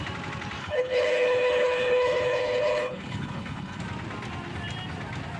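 A vehicle horn in jammed traffic sounds one steady two-pitched note for about two seconds, a little after the start. Throughout, engines idle and traffic rumbles.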